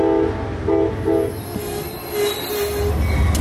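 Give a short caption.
Diesel locomotive air horns sounding a chord.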